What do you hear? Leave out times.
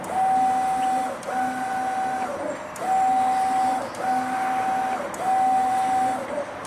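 Mimaki GP-604 direct-to-garment inkjet printer printing onto a t-shirt.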